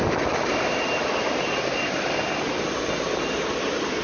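Steady rolling rumble of electric skateboard wheels on asphalt, slightly louder in the first half second, with a faint thin high tone that comes and goes.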